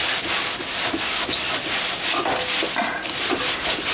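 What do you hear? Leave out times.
Cloth rubbing back and forth on greasy, vinegar-wet oven door glass in quick, even strokes, wiping off the vinegar and loosened baking-soda residue.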